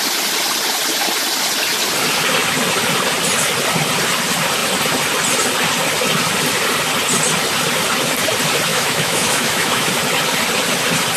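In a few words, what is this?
stream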